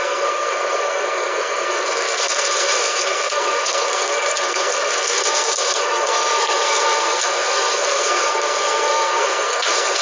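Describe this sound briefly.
Scattered clicks and knocks with short scraping stretches from cleaning out dog kennels, over a faint steady hum.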